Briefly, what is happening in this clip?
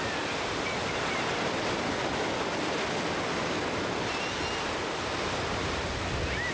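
Surf breaking and washing up a sandy beach in a steady rush of noise.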